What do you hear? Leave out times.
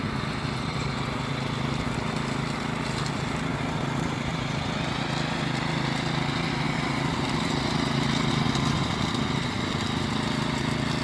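Cub Cadet CC30H rear-engine riding mower running steadily while it mows and bags fallen leaves.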